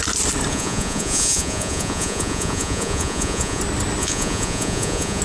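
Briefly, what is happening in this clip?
Antique Waltham pocket watch movement ticking steadily and faintly, still running. Several sharp clicks and brief rustles from the watch case being handled interrupt it.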